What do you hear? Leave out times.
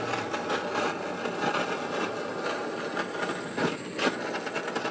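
Handheld butane blowtorch on a gas canister running with a steady hiss as it scorches the salami on the fish.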